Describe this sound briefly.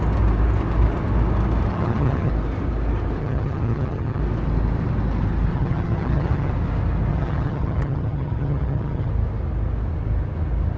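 Steady low rumble and hum of a river cruise boat's engine, heard inside its cabin.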